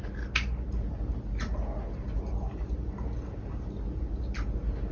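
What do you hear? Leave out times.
Close-miked eating: chewing and biting food, with many short crisp clicks and smacks scattered through, over a steady low hum.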